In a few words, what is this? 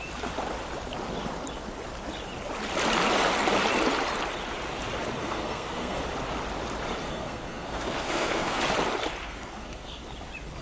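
ocean waves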